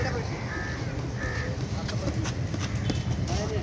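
Gloved punches from child boxers sparring, landing as irregular short slaps and taps, over a constant low rumble and voices.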